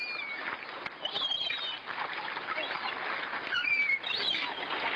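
Birds chirping: a scattering of short, quick calls over a steady hiss, growing busier and louder toward the end.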